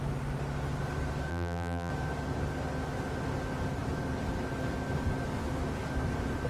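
Twin outboard engines running under way as the boat is brought up to cruising speed, with steady wind and water rush. A thin, steady high whine comes in about half a second in.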